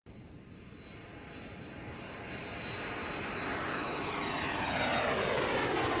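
Jet aircraft flyby: a rushing noise that grows steadily louder, with sweeping, phasing tones as it closes in.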